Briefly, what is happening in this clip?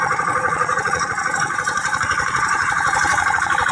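Quick G600 hand tractor's single-cylinder diesel engine running steadily under load while it works a flooded rice paddy.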